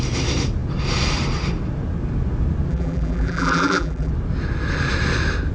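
A person breathing heavily: four audible breaths in and out, one with a brief voiced catch about three and a half seconds in.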